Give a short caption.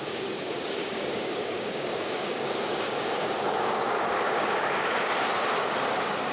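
Ocean surf: waves breaking and washing up the beach.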